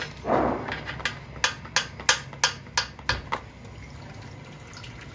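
Automatic transmission oil filter being pried and pulled off the valve body: a short scrape, then a quick run of about eight sharp clicks, about three a second, before it goes quiet to a low hiss.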